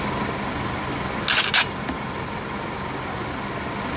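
Steady low hum of a parked police car's engine idling, with two brief sharp sounds about one and a half seconds in.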